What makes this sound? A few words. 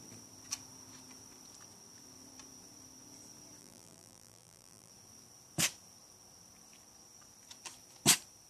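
dog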